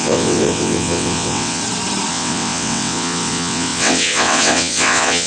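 A stream of water pouring into a nonstick pan, a steady splashing that runs for about four seconds. Near the end it gives way to a series of short, irregular scratchy sounds.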